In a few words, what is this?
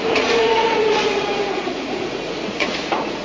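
steam whistle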